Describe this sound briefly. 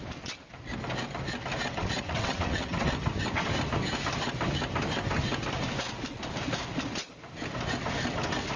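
T. Eaton 7 HP antique stationary gas engine running steadily with a continuous mechanical clatter.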